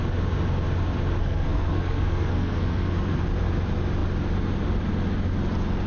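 Steady low rumble of road and engine noise inside a moving Hyundai's cabin, driving on a highway.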